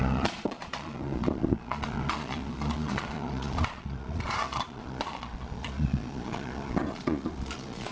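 A DVD player thrown repeatedly onto a concrete path: a series of sharp clattering knocks of its plastic and metal casing hitting the ground and breaking apart, over a steady low hum.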